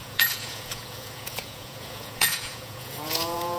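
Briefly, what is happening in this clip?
A hammer striking a steel tethering stake, driving it into the ground.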